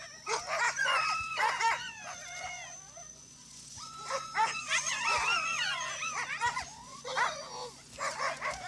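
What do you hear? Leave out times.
A team of Inuit sled dogs tethered on a chain, whining and barking with many voices at once, their cries rising and falling in pitch.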